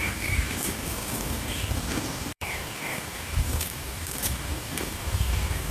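Footsteps of rubber boots on dry dirt, dull thuds about once a second, with small birds giving short high chirps that fall in pitch. The sound cuts out for an instant about two and a half seconds in.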